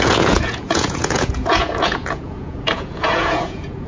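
A deck of tarot cards being shuffled by hand: a loud riffle of cards at the start, then clicks and taps as the cards are squared and handled, and a softer rustle of shuffling near the end.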